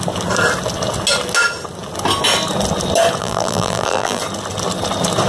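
Metal ladle clinking and knocking against a cooking pot: about five separate knocks spread over the first four seconds, then only a faint steady background.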